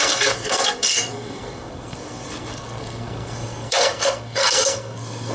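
Metal spatula scraping and clinking in two short clusters, about half a second in and again about three and a half seconds in, as cheese-topped burger patties are lifted and set onto toasted rye bread.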